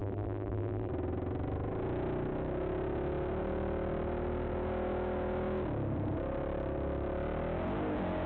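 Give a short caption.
Dirt bike engine running hard, heard from the rider's helmet.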